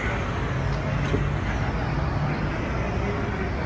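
Steady rumble of road traffic on a city street, with cars passing.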